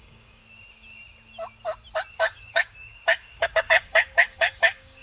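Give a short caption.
Wild turkey calling: a run of about five sharp notes, a brief gap.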